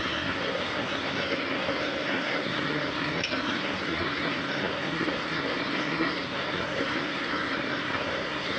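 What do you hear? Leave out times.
Backhoe loader's diesel engine running steadily as its rear excavator bucket digs soil, with a few brief knocks.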